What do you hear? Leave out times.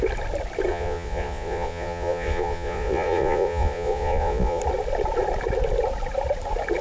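Continuous, muffled sloshing and gurgling of water with a low rumble underneath, picked up with the camera in shallow water.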